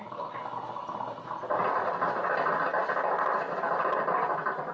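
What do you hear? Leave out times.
Hookah water bubbling in the base as smoke is drawn through the hose.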